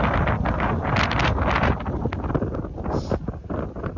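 Wind buffeting the microphone in loud, gusty rumbles.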